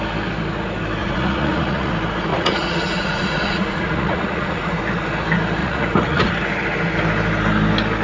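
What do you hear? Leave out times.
JCB 3DX backhoe loader's diesel engine running steadily while the backhoe digs and dumps soil.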